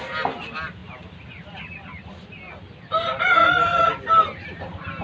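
Aseel rooster crowing once, about two and a half seconds in, a single held call lasting about a second and a half. Other chickens keep up short chirping and clucking calls around it.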